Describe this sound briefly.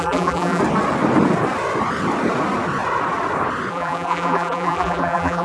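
Freight train of autorack cars rolling past, a steady rumble of wheels on the rails.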